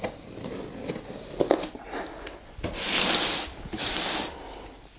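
A large cardboard box being handled: a few knocks, then two loud scraping rushes a little over three and four seconds in as the box is swung round on a tiled floor.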